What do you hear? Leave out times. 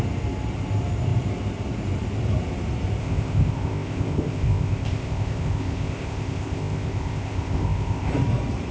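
Keio 8000 series electric train heard from inside the car: a Hitachi GTO-VVVF inverter and traction-motor whine climbing slowly in pitch as the train gains speed, over a steady rumble of wheels on rail.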